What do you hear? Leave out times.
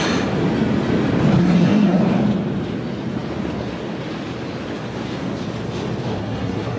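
Freight cars of a long Canadian National freight train rolling past close by: a steady rumble with wheels clattering over the rail joints.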